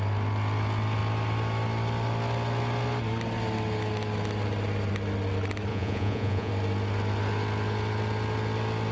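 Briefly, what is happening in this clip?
1972 BMW R75/5's air-cooled boxer twin running hard at racing speed, heard from onboard with wind noise. Its pitch rises and falls through the corners.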